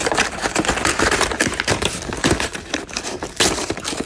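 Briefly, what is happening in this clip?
Cardboard box packaging being torn open by hand: irregular ripping, crinkling and crackling of the paperboard.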